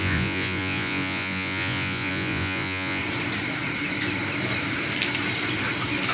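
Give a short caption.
Night-time insect chorus, crickets trilling in a steady high drone.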